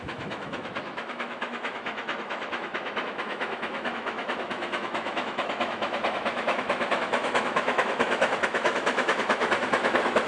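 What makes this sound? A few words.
steam train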